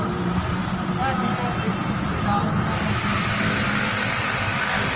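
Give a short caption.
A car engine running steadily, heard from inside the cabin, with faint voices outside.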